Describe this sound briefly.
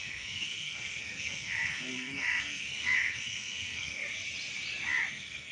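Crows cawing repeatedly, short falling caws coming singly and in quick runs of three or four, over a steady high hiss of the surrounding forest.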